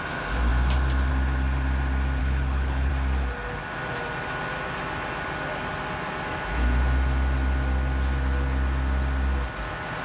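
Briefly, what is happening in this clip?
On-site concrete batching and mixing machinery running steadily.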